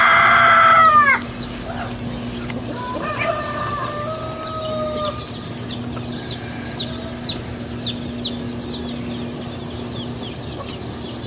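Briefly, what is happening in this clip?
Roosters crowing.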